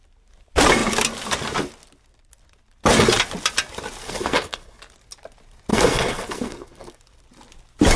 garbage bag plastic kick roll
recorded with Sony PCM-D50, Tascam DAP1 DAT with AT835 stereo mic, or Zoom H2
bag, garbage, kick, plastic, roll